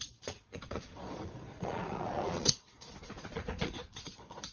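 Box cutter slitting the packing tape along the seam of a cardboard box, in three scraping strokes, the last ending sharply just before the three-second mark. Light ticks and taps on the cardboard follow.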